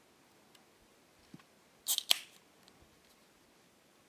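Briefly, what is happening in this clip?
Beverage can being opened.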